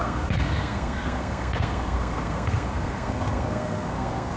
Bytów, Polska - szkoła, school
Dźwięki nagrane w ramach projektu: "Dźwiękohistorie. Badania nad pamięcią dźwiękową Kaszubów." The sounds recorded in the project: "Soundstories. Investigating sonic memory of Kashubians."
Bytów, Poland, 17 June 2014, ~18:00